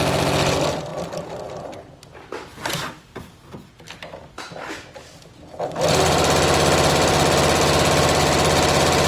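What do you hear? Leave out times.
Janome electric sewing machine stitching a seam through layered cotton fabric.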